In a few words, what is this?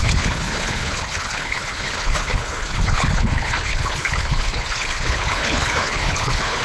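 sea waves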